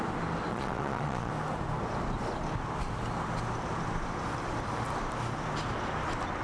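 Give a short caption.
Road traffic on a busy city street.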